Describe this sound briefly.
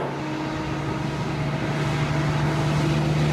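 Kenworth T610 SAR truck's diesel engine running on the road with a steady hum.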